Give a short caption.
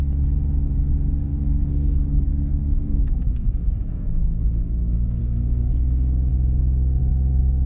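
Car driving, heard from inside.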